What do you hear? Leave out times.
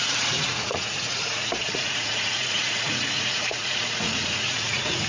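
Kitchen faucet running water onto shrimp in a metal colander in a stainless steel sink: a steady rush of water, with a few light knocks.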